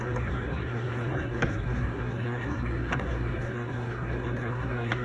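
Aquarium water trickling steadily over a faint low hum, with three small sharp drips or plinks spread through it.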